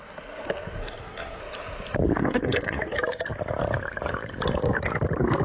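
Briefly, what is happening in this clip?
Muffled underwater noise heard through a camera's waterproof housing, with scattered sharp clicks and knocks.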